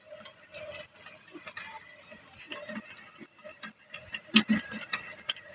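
Rock pigeons pecking seed from a tray: scattered light clicks and ticks, with a few louder knocks about four and a half seconds in and again near the end.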